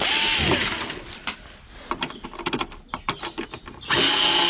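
Cordless screwdriver unscrewing a small CRT TV's plastic back casing: a brief run of the motor just after the start, then scattered clicks and knocks of the plastic casing being handled, and just after four seconds the motor starts again and runs steadily with a high whine.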